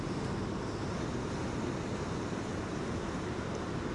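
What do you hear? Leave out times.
Steady rushing noise of wind buffeting the microphone over surf washing against the shore, even in level throughout.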